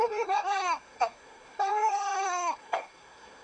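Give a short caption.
Baby laughing and squealing: about five high-pitched bursts, most falling in pitch, with short pauses between.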